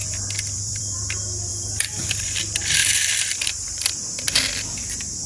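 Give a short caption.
Small clicks and taps of a die-cast metal VW Beetle toy car being handled.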